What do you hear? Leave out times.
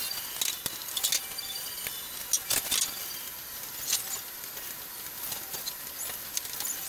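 Irregular light knocks and clicks of hand tools and timber pieces being handled against a wooden workbench frame.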